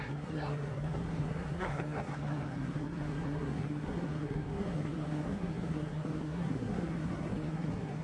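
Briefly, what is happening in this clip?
Cabin sound of a 2020 Dodge Charger Scat Pack's 392 HEMI V8 cruising at highway speed: a steady low engine drone over tyre and road rumble.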